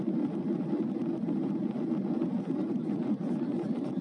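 Steady jet engine and airflow noise inside an airliner cabin during the climb after takeoff: a loud, even, deep rush that does not change.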